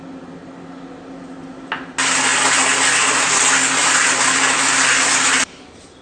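Water tap turned on and running in a steady rushing stream for about three and a half seconds, then shut off abruptly, with a click just before it starts.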